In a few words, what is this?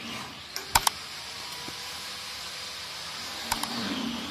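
metal fitting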